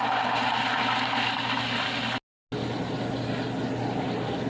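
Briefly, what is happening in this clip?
Hot oil sizzling steadily in a small saucepan as food deep-fries.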